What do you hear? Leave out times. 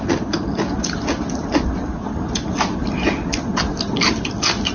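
A person chewing and eating rice with fried pork close to the microphone: many small, irregular mouth clicks and crunches.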